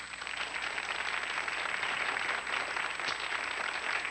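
Studio audience applauding: many hands clapping in a dense, steady patter that swells up over the first second.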